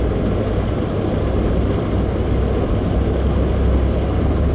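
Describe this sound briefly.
Wind buffeting an action camera's microphone, a steady low rumble that swells and eases.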